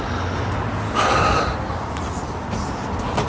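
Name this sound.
breath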